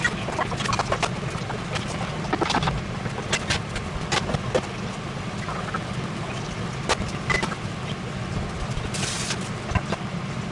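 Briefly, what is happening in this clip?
Home-kitchen cooking clatter: scattered clicks and knocks of utensils, bowls and pans being handled, over a steady low hum.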